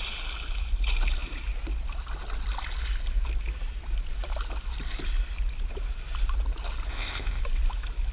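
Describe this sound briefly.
Paddle strokes in the water as a small boat is paddled along.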